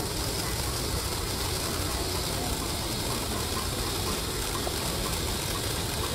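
Colorful pistil waterfall firework burning, giving a steady hiss as the sparks pour down.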